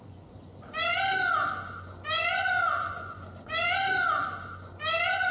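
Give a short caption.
Indian peafowl (peacock) giving a series of cat-like calls.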